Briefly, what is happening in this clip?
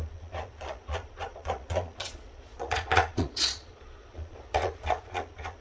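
Irregular clicks and ticks of a screwdriver and small screws working on the thin metal case of a Blackmagic HyperDeck Studio Pro 2 as its lid is being opened.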